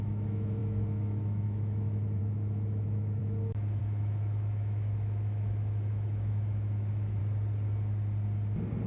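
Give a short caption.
Passenger airliner cabin noise.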